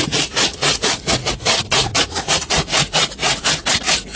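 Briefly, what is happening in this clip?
A Spyderco Manix 2 Lightweight's CPM REX45 blade slicing cardboard in a rapid run of cutting strokes.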